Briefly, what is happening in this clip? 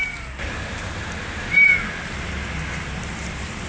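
Kitten meowing.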